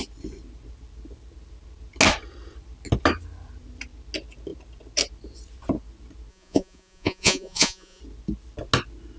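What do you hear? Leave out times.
Sparse light clicks and taps of small repair tools and parts on a Google Pixel 8 being taken apart.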